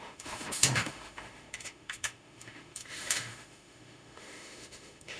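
A sharp click, then a few lighter clicks and taps of small objects being handled.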